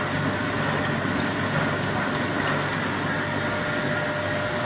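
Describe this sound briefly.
A soybean washing machine for tempe running steadily: a constant machine noise with a few steady tones.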